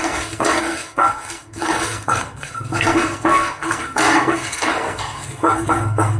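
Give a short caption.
Wooden spatula scraping and knocking against a non-stick kadai as dried red chillies are stirred in hot oil: a quick, uneven run of scrapes and taps.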